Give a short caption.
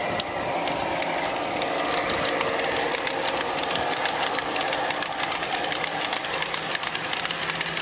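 G-scale model freight train rolling past on outdoor track: a rapid clatter of wheels over the rail joints over a hum.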